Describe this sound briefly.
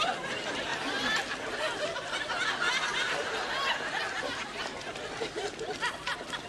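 Studio audience laughter: many people chuckling and laughing together.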